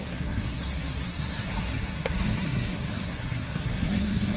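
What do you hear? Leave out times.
Engines of old military vehicles running as a convoy moves off across grass, a motorcycle among them, with people's voices in the background.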